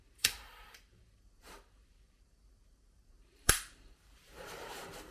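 A handheld lighter being struck twice, two sharp clicks about three seconds apart with the second louder, followed by a brief hiss.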